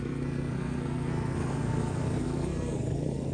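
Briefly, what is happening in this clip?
Gas walk-behind push mower engine running steadily while cutting grass.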